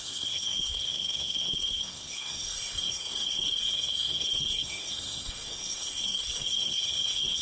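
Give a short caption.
Crickets chirping: a steady very high trill.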